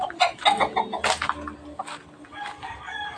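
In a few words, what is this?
rooster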